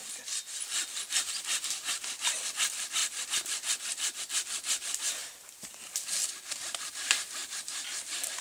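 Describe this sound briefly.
Japanese Samurai hand pruning saw cutting through a pine branch: runs of fast back-and-forth strokes with short pauses.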